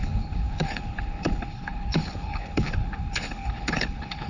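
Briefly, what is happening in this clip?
Minelab GPX 6000 metal detector playing its steady threshold hum through its speaker.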